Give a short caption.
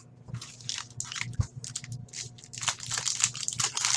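Foil trading-card pack wrappers crinkling and tearing as packs are opened and the cards handled: irregular crackly rustles.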